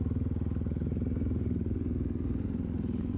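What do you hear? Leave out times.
Dirt bike engine running steadily.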